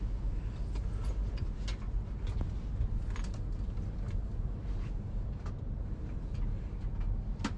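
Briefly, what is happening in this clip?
Steady low hum inside a train carriage, with scattered clicks and knocks as passengers stow bags in the overhead luggage racks.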